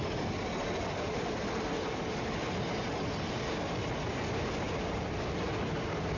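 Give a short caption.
Electric multiple-unit trains passing close by.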